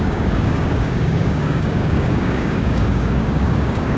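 Steady low rumbling wind noise on the camera microphone outdoors, with no clear separate sound above it.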